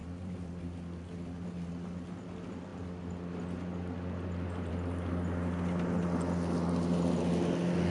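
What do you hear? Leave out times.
Ryobi 40-volt cordless twin-blade lawn mower running and cutting grass: a steady electric hum with a hiss of cut grass.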